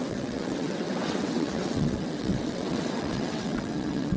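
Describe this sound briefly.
Jet engines of a US Navy F/A-18 Super Hornet coming aboard a carrier: a high whine falls in pitch as it approaches.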